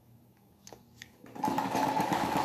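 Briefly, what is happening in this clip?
Small electric desk fans running with homemade cut-out blades.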